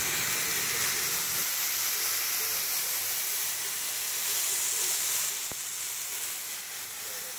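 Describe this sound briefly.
Thick bone-in tomahawk ribeye sizzling as it sears in a hot skillet.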